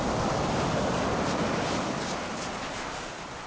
the sea after a stormy night, after a big wave, the recordist hits the ground
Milazzo ME, Italy